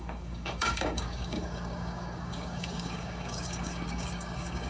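Refrigerator door water dispenser running water into a glass of jackfruit pieces, a steady trickle over a low hum. There is a sharp click a little under a second in.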